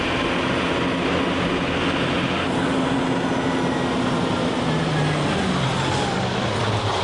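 A fire engine's diesel engine running as the truck drives up and slows, its note dropping about four and a half seconds in, over a steady rushing noise.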